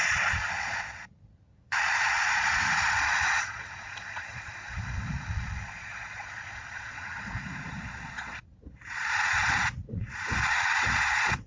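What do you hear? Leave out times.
FM static hissing from the speaker of an Onlite L-SS52 pocket radio, tuned between stations. It comes in several bursts that cut in and out abruptly as the frequency or preset changes. Small clicks of the keypad buttons come in between.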